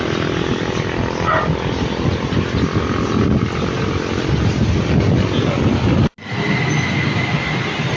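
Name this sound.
road traffic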